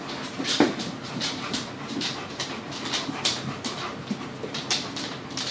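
A black dog and a grey-and-white puppy playing on a hardwood floor: scuffling and breathing, with a few small dog noises and many short clicks scattered throughout.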